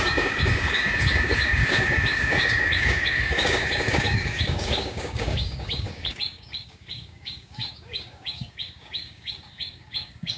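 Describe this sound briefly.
Bullock carts and a loaded cycle van rolling along a dirt road.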